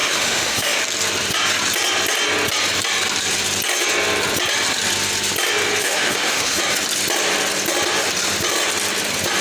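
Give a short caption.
Automatic capsule-and-tablet counting machine running: hard capsules rattle and click densely as its vibratory feeder trays shake them along the channels, over a steady low hum.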